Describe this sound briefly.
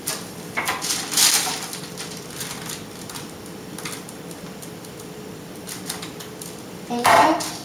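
Short crinkles and light taps of a foil sheet and Play-Doh tools on a table.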